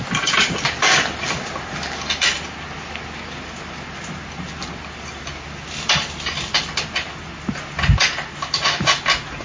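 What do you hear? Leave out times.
Scattered metallic clinks, taps and light knocks as a chrome side-mount licence-plate bracket is handled and fitted by hand against the rear axle hardware of a Harley-Davidson Sportster.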